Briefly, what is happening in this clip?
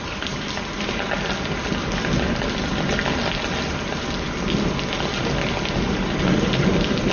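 Rain ambience.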